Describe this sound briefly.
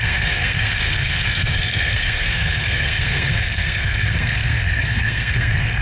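Wind rumbling over a helmet-mounted camera on a drift trike rolling fast downhill, with the steady hiss of its wheels on the asphalt.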